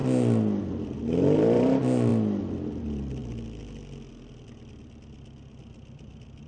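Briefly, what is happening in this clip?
Exhaust of a 1992 Rover Mini 1000 with its stock four-cylinder A-series engine, long centre branch manifold, 45 mm pipe, no catalyst and a large-bore single-box muffler. It idles.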